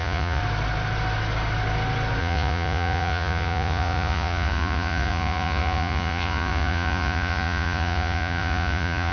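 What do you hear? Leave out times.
New Holland TD85 tractor's turbo diesel engine running steadily under load while pulling a disc harrow, heard inside the cab. A deep engine drone carries a steady turbo whine above it.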